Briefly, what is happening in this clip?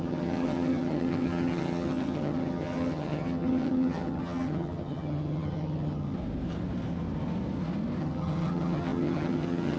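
Stadium Super Truck's V8 engine at racing speed, heard from inside the cab, its pitch climbing and falling as it accelerates and shifts, over road and wind noise.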